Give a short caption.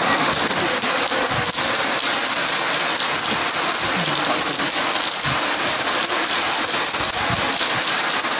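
Heavy rain falling steadily: a dense hiss with many sharp drop impacts scattered through it.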